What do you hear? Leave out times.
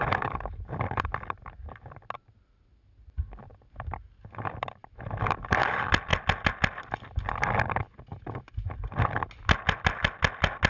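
Paintball markers firing in long rapid bursts of sharp pops, with two short lulls.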